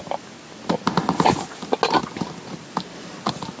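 Handling noise: a few scattered clicks and knocks as something is fumbled with in an attempt to close it, the sharpest two about one and a half and two seconds in.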